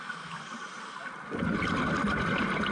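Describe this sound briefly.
Scuba diver breathing through a regulator underwater.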